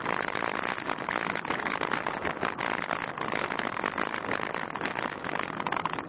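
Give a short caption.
Mountain bike rolling along a dry dirt trail: knobby tyres crunching over dirt and small stones and the bike rattling, a steady dense clatter of small clicks.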